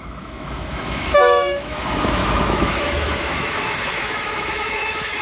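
Diesel locomotive's horn giving one short, loud blast about one and a half seconds in, then the locomotive and its passenger carriages passing close by with a steady noise of wheels on rails.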